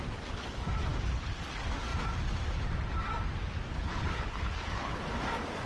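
Wind buffeting the microphone on the deck of a sailing catamaran under way, over the rush of the sea. A faint short high tone repeats about once a second.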